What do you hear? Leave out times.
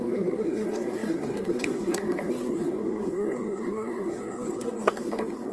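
RC excavator's electric drive motors whining steadily as the arm digs and swings.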